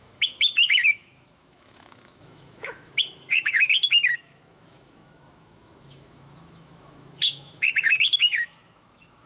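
Red-whiskered bulbul singing three short phrases of quick, sliding whistled notes, each about a second long and roughly three seconds apart.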